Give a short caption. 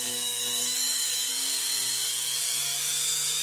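Dremel rotary tool running at high speed with a nylon brush scrubbing corrosion off a rusty adjuster nut and threaded rod; the motor's steady whine dips in pitch and recovers several times as the brush is pressed onto the part.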